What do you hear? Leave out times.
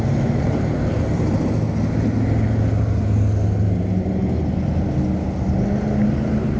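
Cars and pickup trucks driving past on a city street, their engines and tyres running steadily.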